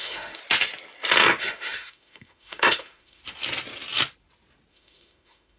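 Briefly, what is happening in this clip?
Costume jewellery jangling and clinking in several loud bursts as tangled chains and beads are rummaged and pulled from a pile.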